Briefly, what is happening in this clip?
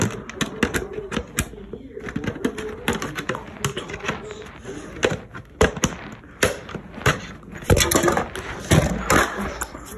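Plastic toy playset pieces being handled, clicking and knocking irregularly, with a few sharper snaps.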